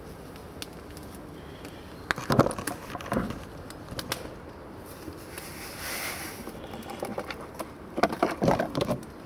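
A paper milk powder sachet crinkling as it is opened and handled, with a soft hiss about five and a half seconds in as the powder pours out into a steel pot, then more dense crinkling near the end.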